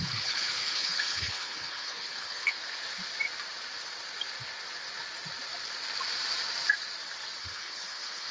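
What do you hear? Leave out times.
Marinated chicken drumsticks going into hot oil.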